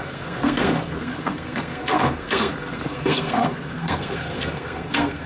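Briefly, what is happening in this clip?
Slotted metal spatula scraping and knocking against a non-stick pan as pork intestine and potato pieces are stirred, in irregular strokes, over a faint sizzle.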